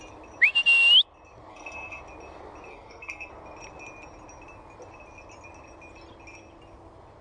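Small bells on hunting dogs' collars tinkling on and off in the scrub, with one loud whistle about half a second in that slides up, holds and rises again.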